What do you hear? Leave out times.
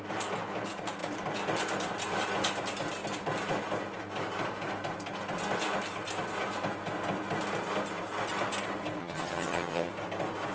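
Custard apple de-seeding machine running steadily: a motor hum under a continuous fast mechanical clatter.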